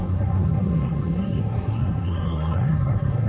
Tanah Rata, Pahang, Malaysia - drone log 21/02/2013 b
Tanah Rata Gardens, afternoon ambience with muezzin
(zoom h2, build in mic)